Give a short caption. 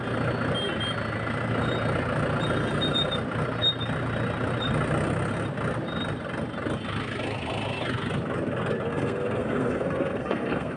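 Red Mahindra tractor's diesel engine running steadily under way, heard from the seat.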